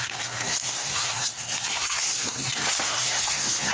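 Water splashing and sloshing irregularly as a person wades through a shallow stream.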